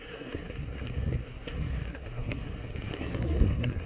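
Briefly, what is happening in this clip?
Mountain bike ridden along a dirt trail: an uneven rumble of knobby tyres on dirt and the bike rattling over the ground, mixed with wind on the microphone.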